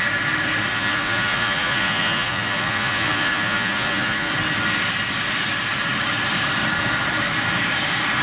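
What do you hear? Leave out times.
Boeing 747's four jet engines running at taxi power: a steady whine with a low hum underneath. It holds level as the jet rolls past.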